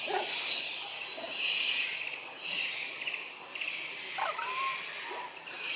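Outdoor insect drone, hissing high up, that swells and fades every second or two. Two sharp snaps come near the start, and a few short chirping and gliding calls are heard later on.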